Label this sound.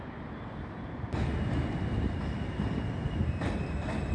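subway train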